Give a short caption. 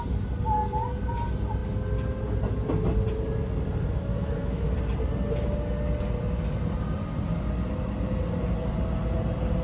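Running sound inside a JR 223 series 2000 motor car: the Toshiba IGBT VVVF inverter and traction motors whine, several tones rising slowly and steadily in pitch as the train accelerates, over a steady rumble of wheels on rail.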